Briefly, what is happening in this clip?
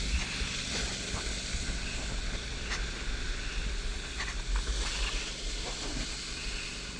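Water rushing and spraying under a wakeskate board, with wind buffeting the camera microphone and the steady drone of the towboat's engine underneath.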